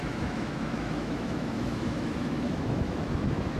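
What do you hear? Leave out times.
Wind buffeting the microphone in gusts over the steady wash of sea waves on the shore.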